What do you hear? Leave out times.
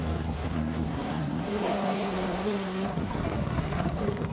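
A camera drone's motors and propellers whining steadily, with wind rushing over its microphone.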